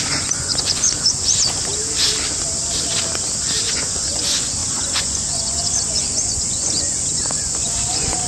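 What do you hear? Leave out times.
Open-air countryside ambience.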